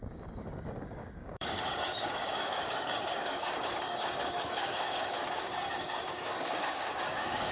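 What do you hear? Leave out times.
Komatsu crawler dozer working under load as it drags a large plough through dry soil: diesel engine running and steel tracks clanking.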